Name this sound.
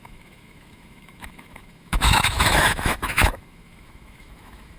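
fish splash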